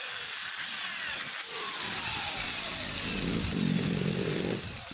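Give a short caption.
Handheld corded electric drill boring into metal square tubing in two runs.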